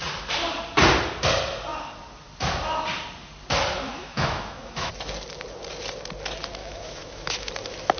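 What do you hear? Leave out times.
Whip lashes.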